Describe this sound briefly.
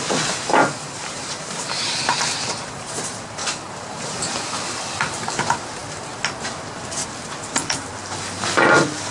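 Scattered small clicks and knocks of metal binocular parts being handled and seated as an eyepiece assembly and its bridge arm are fitted back over the central focusing-knob bolt.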